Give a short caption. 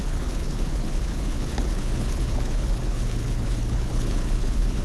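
Car driving at expressway speed in heavy monsoon rain: a steady low drone of engine and road noise under an even hiss of rain and tyre spray.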